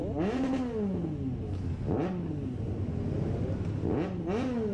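Big motorcycles idling in a bunched group, with an engine revved in three short throttle blips, each rising in pitch and falling back.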